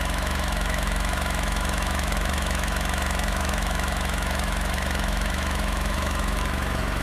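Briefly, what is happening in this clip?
BMW F800R's 798 cc parallel-twin engine idling steadily.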